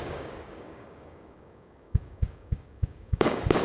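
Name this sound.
fireworks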